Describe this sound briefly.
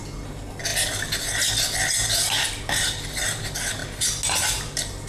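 Metal spoon stirring a sauce in a clay pot, scraping and clinking against the pot.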